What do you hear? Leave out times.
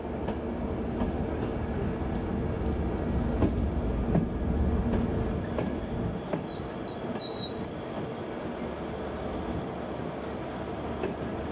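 Transport for Wales Mark 4 coaches behind a Class 82 driving van trailer rolling slowly past on curved track.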